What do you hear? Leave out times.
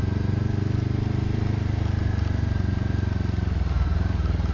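Honda CB500X's 471 cc parallel-twin engine running as the bike is ridden along a dirt track, its pitch rising and falling a little with the throttle. A few short sharp knocks cut through it.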